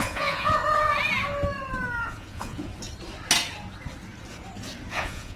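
A rooster crowing once, a call of about two seconds that falls in pitch at the end. Two brief noisy sounds follow in the second half.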